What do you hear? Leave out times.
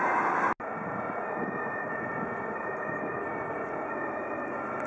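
Two-tone sirens on a fire engine and an emergency car responding, several horns alternating between a high and a low pitch and overlapping.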